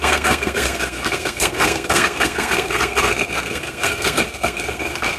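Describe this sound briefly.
A wooden stick stirring thick red rice-flour resist paste in an enamel bowl, with many irregular scrapes and clicks against the bowl.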